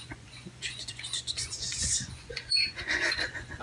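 Hookah hose's ice-pack tube being twisted and unscrewed by hand: scraping and rubbing of the threaded parts, with a sharp squeaky click about two and three-quarter seconds in, over a low steady hum.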